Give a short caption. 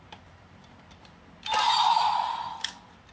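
Plastic toy parts of a DX Wonder Ride Book and transformation-belt toy clicking and snapping as they are handled.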